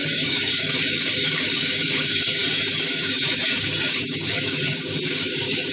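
Mixed vegetables (broccoli, bell peppers, mushrooms, green beans) sizzling steadily in a nonstick frying pan, stirred with a spatula, with a few clicks as the spatula strikes the pan.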